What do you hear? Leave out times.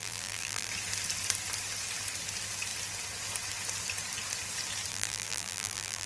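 Chopped onion frying in olive oil in a pan, sizzling with fine crackles.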